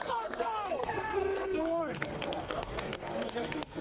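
Several people yelling and cheering at once, celebrating a touchdown, their voices overlapping. A few sharp clicks come in the second half.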